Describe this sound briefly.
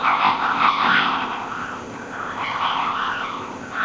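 A flock of geese honking, with many calls overlapping.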